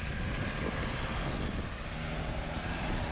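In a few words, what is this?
vehicle engine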